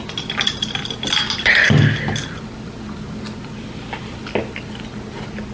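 Sips from a drinking glass, then the glass set down with one sharp knock about one and a half seconds in; after that a few faint clicks of a fork on a plate while eating.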